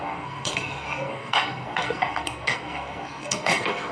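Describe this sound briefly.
Metal spoon and fork clinking and scraping against a plate of rice in a string of irregular sharp clinks.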